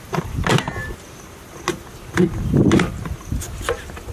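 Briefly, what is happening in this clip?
Irregular sharp clicks and knocks of raw potatoes being cut into fries with a plastic vegetable chopper, with the cut pieces being handled.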